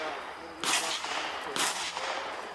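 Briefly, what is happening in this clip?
Long bursts of rapid automatic machine-gun fire.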